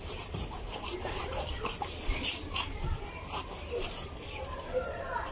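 Steady high-pitched chirring of crickets, with scattered knocks from a knife cutting fish on a wooden board. The loudest knock comes about two and a half seconds in.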